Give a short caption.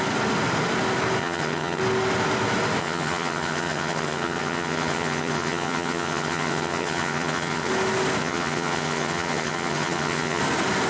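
Automatically fed wood-chip biomass boilers running in their boiler house: a steady mechanical hum and hiss from the fans and feed machinery, with one constant low note throughout.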